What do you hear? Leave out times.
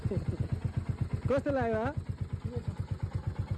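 Motorcycle engine idling with a fast, even putter.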